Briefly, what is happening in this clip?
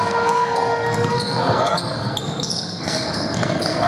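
Basketball game sound in a large gym: a ball bouncing on hardwood and echoing voices of players and spectators.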